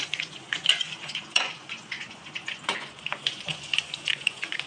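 Mutton-mince gola kababs sizzling and crackling in hot oil in a kadhai as they are lifted out on a slotted metal spoon, with a few sharper clicks of the spoon against the pan.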